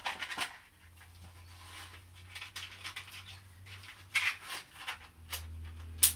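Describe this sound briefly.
Matchbox being handled, with scattered scrapes and clicks.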